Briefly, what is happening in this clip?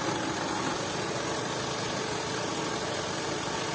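8 hp Jiangdong single-cylinder diesel engine running steadily, driving a belt-driven coffee huller.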